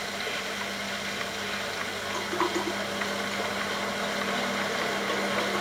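Bosch Logixx WAS32461GB washing machine drum turning with wet pillows inside, starting the final spin cycle. The motor hums steadily with water swishing and a few soft knocks, slowly getting louder.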